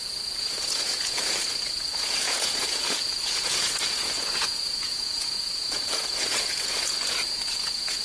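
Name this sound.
insects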